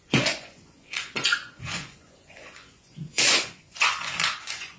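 A string of short, sharp clicks and cracks at irregular spacing, the loudest about three and a half seconds in.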